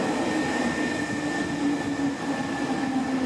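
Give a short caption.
Nankai 6300-series electric commuter train pulling into a station and braking to a stop.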